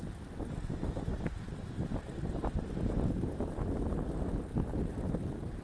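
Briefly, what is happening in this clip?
Road bike riding at speed on tarmac: steady wind buffeting on a bike-mounted camera's microphone, with road rumble and frequent short rattles and jolts from bumps in the surface.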